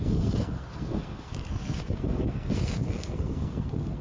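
Dry cut wheat straw and stubble rustling and crackling irregularly under footsteps and a hand reaching into the swath, over a steady low rumble.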